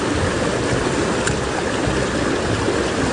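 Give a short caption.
Small mountain creek rushing and splashing over rocks in a shallow cascade close by: a steady, even water noise.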